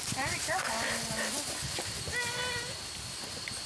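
German shepherd puppies playing at close range: short high-pitched whimpers about half a second and half a second in, and a steadier whine near two and a half seconds in, over rustling and bumping noise.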